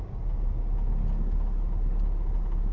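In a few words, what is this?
truck engine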